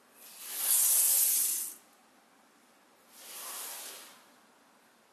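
Two hissing swishes of noise that swell up and die away: a loud one about a second and a half long, then a softer, shorter one about three seconds in.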